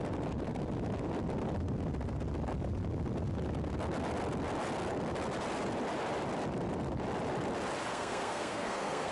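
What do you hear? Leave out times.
Rushing freefall wind blasting across a camera microphone during a tandem skydive: a loud, steady rush of air.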